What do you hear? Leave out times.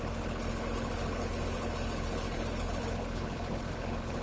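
Kioti compact tractor's diesel engine running steadily with its front loader raised under load.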